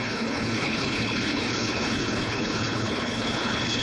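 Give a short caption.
The Ilyushin Il-18's four turboprop engines running, heard from inside the cabin: a steady dense drone with a thin turbine whine that climbs slowly in pitch.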